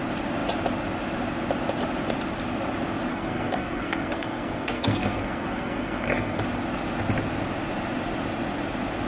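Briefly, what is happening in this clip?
Scattered clicks and knocks of an electric Turkish coffee machine and its coffee pot being handled.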